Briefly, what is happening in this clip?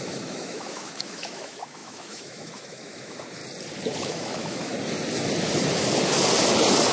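Ocean surf washing over and breaking around coastal rocks.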